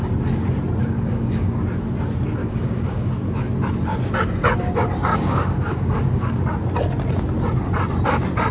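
Two dogs scuffling in a rough sparring bout, with short dog vocalisations coming in quick succession from about three and a half seconds in, over a steady low hum. The German Shepherd is pressing to intimidate and pin the other dog rather than play.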